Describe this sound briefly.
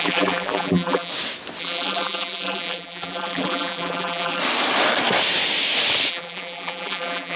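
Handling noise from a phone camera being moved low over carpet.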